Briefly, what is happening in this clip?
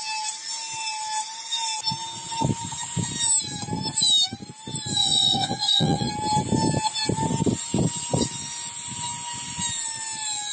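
Electric drill motor running with a steady high whine as its bit bores into a wooden handle block.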